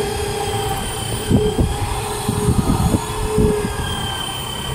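Steady machinery hum on a ship's deck, made of several fixed tones. A handful of dull knocks and thuds comes between about one and a half and four seconds in.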